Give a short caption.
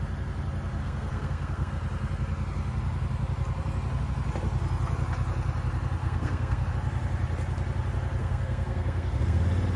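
Side-by-side UTV engine running under way on a trail.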